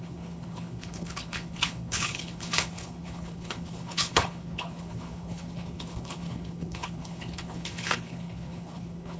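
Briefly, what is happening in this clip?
Foam packing wrap rustling and crinkling as it is handled and peeled back, with scattered clicks and taps.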